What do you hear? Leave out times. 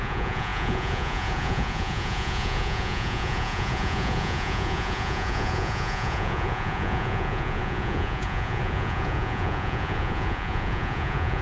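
Steady wind rush on the microphone with tyre and road noise from a road bike riding in a racing pack at about 20 mph.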